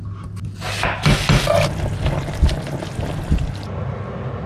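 Kitchen food-prep sounds: a knife cutting bell peppers on a wooden cutting board, with a few sharp knocks about a second in and softer knocks and clatter of utensils after, over a low steady hum.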